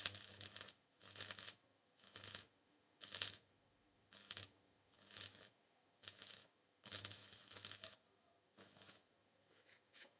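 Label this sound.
arc welder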